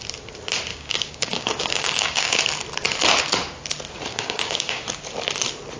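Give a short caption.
Packing paper being torn and crumpled as it is pulled off a folded camp bed: a busy run of crinkles, rustles and small clicks.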